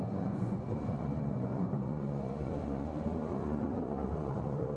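Military jet's engines. A loud jet noise breaks off abruptly just after the start, then a lower, steady rumble of the jet farther off runs on until it cuts off suddenly near the end.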